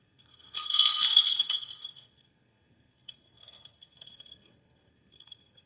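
A drinking glass clinking and rattling as it is lifted, about half a second in, ringing for about a second and a half, then a few faint clinks.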